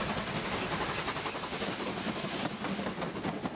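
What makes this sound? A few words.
steam train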